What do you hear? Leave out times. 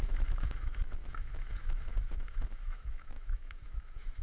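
Mountain bike descending a dirt trail, heard from a camera worn by the rider: a steady low wind rumble on the microphone with constant rattling and knocks from the bike and camera jolting over roots and rocks.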